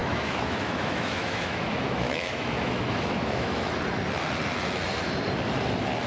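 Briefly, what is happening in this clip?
Engines of several small four-stroke mini motocross bikes running around an indoor supercross track. The engines blend with the arena's echo into a loud, steady noise with no single engine standing out.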